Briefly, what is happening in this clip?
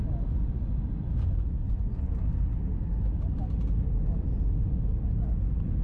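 Airbus A319 cabin noise during landing.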